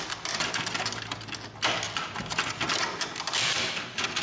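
Hard plastic clicking and rubbing as a Canon inkjet printer's control panel is worked free of its housing by hand, with two longer scrapes about two and three and a half seconds in.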